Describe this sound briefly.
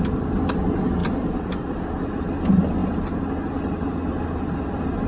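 Steady engine and road noise inside a moving vehicle's cabin, with tyres on wet pavement.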